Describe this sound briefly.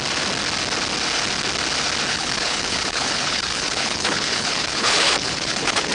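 Motorcycle riding at road speed: steady wind rush over the microphone, with the engine running faintly underneath.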